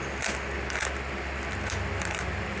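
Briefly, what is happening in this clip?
A 3x3 Rubik's Cube being turned by hand during a solve: quick bursts of sharp plastic clicks as the layers snap round, broken by short pauses, over a steady low hum.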